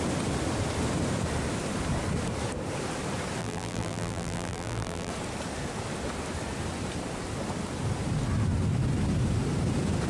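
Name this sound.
surf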